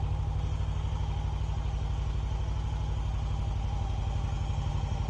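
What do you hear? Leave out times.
Motorcycle engine idling steadily.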